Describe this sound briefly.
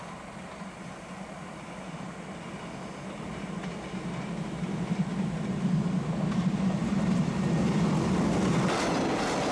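JR 381 series limited express electric train approaching and running past at speed, its wheels clattering in a regular clickety-clack.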